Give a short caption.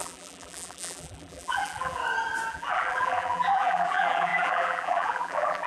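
A pack of beagles baying in chorus as they run a swamp rabbit's track.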